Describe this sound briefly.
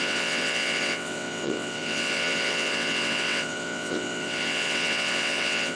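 A CNC lathe is machining an aluminium turbo compressor housing under flood coolant, with a steady spindle whine over the hiss of cutting and spray.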